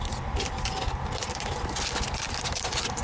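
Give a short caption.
Foil chip bag crinkling and crackling as it is handled and spooned from, in scattered short clicks, over a faint low rumble.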